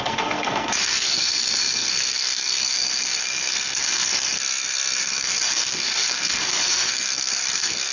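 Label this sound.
drill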